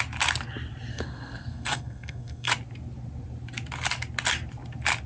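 Plastic 2x2 Rubik's cube being turned layer by layer, its pieces clicking and clacking at irregular intervals, some turns in quick pairs.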